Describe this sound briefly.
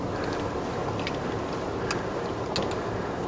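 Great Wall Voleex C10 hatchback driving slowly over a rough dirt track, heard from inside the cabin.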